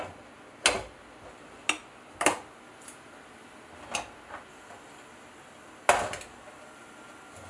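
Hard clicks and clacks of a Tsubame-Sanjo hot sandwich maker being shut and latched over a sandwich, a handful of separate knocks, then a louder clank with a short ring about five and a half seconds in. Near the end a steady hum with a faint held tone sets in.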